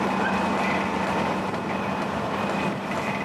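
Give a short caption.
Piling rig drilling with its continuous flight auger.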